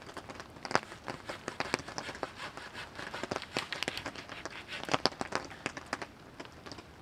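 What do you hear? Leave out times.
Boots stepping through fallen branches and damp leaf litter on a forest floor.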